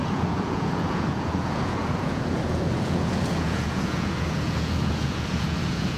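Steady rumble of motor traffic, a low hum under an even hiss.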